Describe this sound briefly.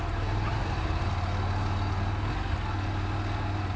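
Motorcycle engine running with a low, steady note as the bike is ridden slowly over a rough dirt track and onto a log bridge.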